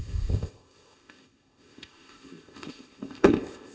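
Parts being handled on a workbench. A low rumble with thuds comes first, then a few faint clicks, and a sharp knock about three and a half seconds in.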